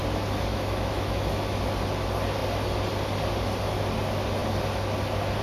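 Steady hum and hiss of running aquarium equipment such as pumps and filtration, with a constant low mains-type hum and a faint steady whine, unchanging throughout.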